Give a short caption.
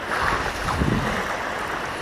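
Paddle strokes from a stand-up paddleboard in calm water: the blade dipping and pulling with splashes and drips, over wind buffeting the microphone.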